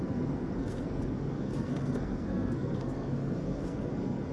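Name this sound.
car interior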